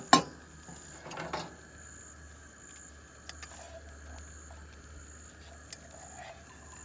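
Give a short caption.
Food sizzling quietly in a pan on a propane camp stove.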